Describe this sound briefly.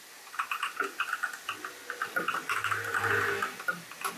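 Fast typing on an RGB-backlit mechanical keyboard: a quick, uneven run of key clacks.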